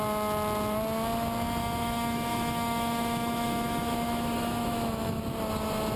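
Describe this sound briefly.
Skysurfer radio-control plane's electric motor and propeller running steadily, heard from the GoPro mounted on the plane, with wind hiss.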